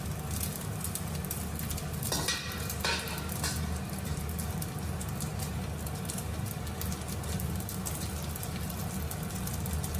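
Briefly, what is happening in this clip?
Dried anchovies sizzling as they fry in oil in a stainless steel wok, with a steady hiss throughout. A metal spatula scrapes and knocks against the wok now and then, most often in the first two-thirds.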